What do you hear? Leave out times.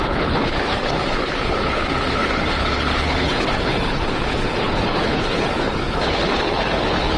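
Wind rushing over the action camera's microphone at riding speed.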